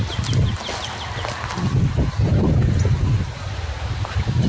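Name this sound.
handling noise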